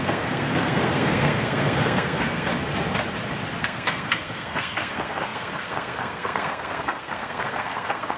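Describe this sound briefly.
Train running at speed, heard from aboard a moving passenger coach: a steady rumble of wheels on rail with clickety-clack over the rail joints.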